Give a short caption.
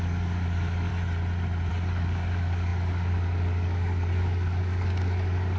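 Heavy-equipment diesel engine running steadily at a near-constant speed.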